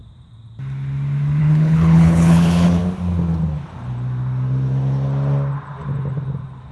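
2022 Hyundai i20 N's 1.6-litre turbocharged four-cylinder petrol engine accelerating hard past, its pitch rising. A brief break about three and a half seconds in as it shifts up, then it climbs in pitch again and fades as the car pulls away.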